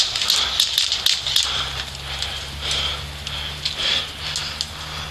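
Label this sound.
airsoft gun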